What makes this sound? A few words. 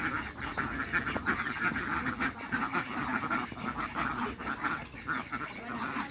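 duck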